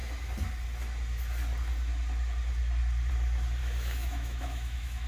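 A steady low engine rumble that swells a little toward the middle and cuts off abruptly near the end.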